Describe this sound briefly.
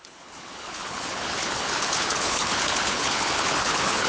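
Steady rain falling.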